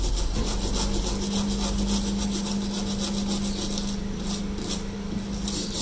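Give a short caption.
Flux residue being scrubbed off a laptop circuit board around a freshly soldered M.2 SSD connector, in stretches of quick rubbing strokes with short pauses between.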